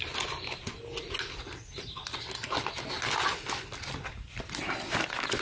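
Cardboard box and the plastic bag inside it rustling and crinkling as a folded flat-pack grill is slid out of its box, in irregular light crackles and clicks that grow busier near the end.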